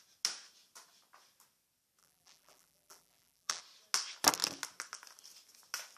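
A football being kicked off bare feet and bouncing on a hard stone floor: separate sharp knocks, with the loudest a quick run of bounces about four seconds in.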